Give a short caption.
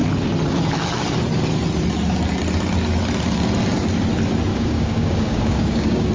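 Motorcycle engines running as bikes ride past in street traffic, their pitch rising and falling as they pull away and slow.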